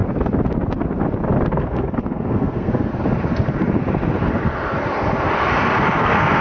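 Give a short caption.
2004 VW R32's 3.2-litre VR6 through a full Billy Boat exhaust with test pipe and high-flow cats, passing at highway speed.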